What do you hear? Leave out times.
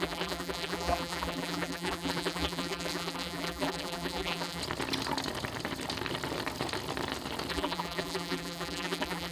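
Steady soft crackling hiss full of tiny clicks.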